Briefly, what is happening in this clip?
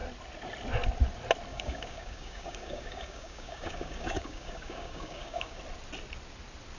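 Underwater sound picked up by a camera in its housing: a steady faint hum with scattered sharp clicks, and a few low thumps and knocks.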